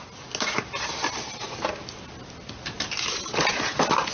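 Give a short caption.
Cardstock and patterned paper being handled.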